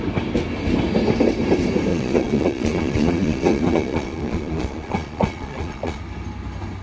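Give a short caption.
Class 67 diesel locomotive 67014.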